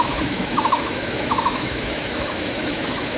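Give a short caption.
Insects chirping in a fast, steady, high-pitched pulse over the constant hiss of a shallow stream.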